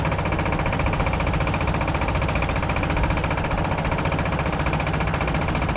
Changhua, Taiwan - the truck traveling at sea
Small truck traveling at sea, The sound of the wind, Oysters mining truck, Very strong winds weather
Zoom H6 MS
Fangyuan Township, 永興海埔地海堤, 9 March 2014, ~10:00